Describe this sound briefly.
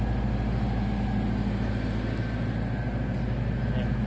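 Diesel engine of a Kalmar container handler idling steadily, a continuous low hum with no change in speed.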